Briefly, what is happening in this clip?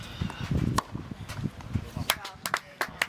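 Tennis ball struck by a racket on a hard court.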